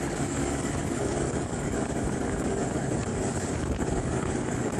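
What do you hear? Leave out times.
Aprilia RS125's single-cylinder two-stroke engine running while the bike cruises, heard from the rider's seat.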